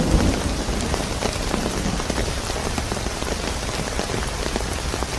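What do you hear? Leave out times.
Steady rain falling.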